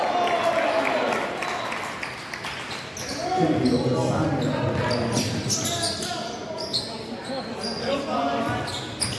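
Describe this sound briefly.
Basketball game sounds in a gymnasium: a basketball bouncing on the hardwood floor amid indistinct shouting and chatter from players and spectators, echoing in the large hall.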